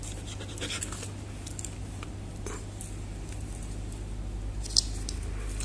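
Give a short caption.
Husky panting, with a few light metal clicks from its chain collar and leash clip being handled, over a steady low hum.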